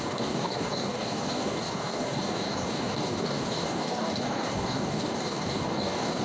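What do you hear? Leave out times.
Helicopter engine and rotor noise heard from aboard: a steady drone with a high whine that pulses rapidly.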